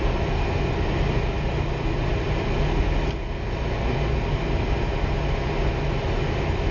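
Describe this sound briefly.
Steady mechanical drone of boiler-room equipment running: a constant rumble with a few steady hum tones.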